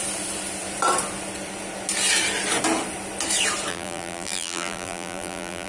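Metal spatula stirring a vegetable curry in a pan, scraping and clacking against the pan in about five short strokes, the first and sharpest about half a second in, over a faint sizzle from the pan.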